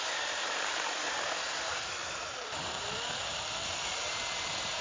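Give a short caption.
Ribimex PRBAT20/TRO battery chainsaw, powered by two 20 V packs, running continuously as its chain cuts through a branch about 15 cm thick. The motor's whine wavers up and down in pitch as it is loaded in the wood.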